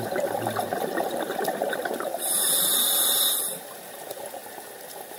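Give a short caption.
Scuba diver breathing underwater through a regulator.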